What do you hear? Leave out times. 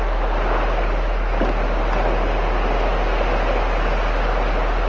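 Small sea waves washing onto a shallow beach on the Gulf of Riga, heard as a steady rush of surf. A constant low rumble lies underneath.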